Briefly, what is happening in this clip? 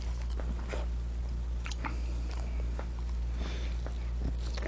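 A person drinking cola from an aluminium can: soft gulps and swallows with small mouth and can clicks, over a steady low hum.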